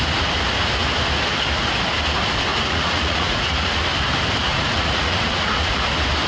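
Steady rain falling onto a brimming water jar and the ground around it, with a thin stream of rainwater from a PVC downpipe splashing below. A low rumble sits underneath.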